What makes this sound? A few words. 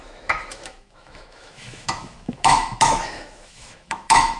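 impact wrench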